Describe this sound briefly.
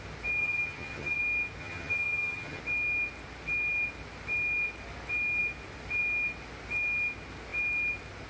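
Dump truck's reverse alarm beeping while the truck backs up.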